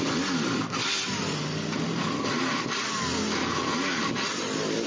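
Corded electric drill running under load, boring into aluminium sliding-door frame profiles. The motor's pitch dips and rises several times.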